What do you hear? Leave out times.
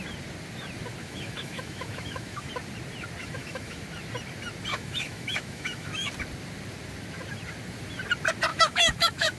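Young cheonggye (green-egg) chickens calling.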